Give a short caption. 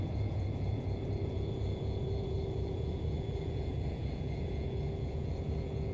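HGMU-30R diesel-electric locomotive running steadily as it moves slowly along the track: a deep, even engine drone with a steady whine above it.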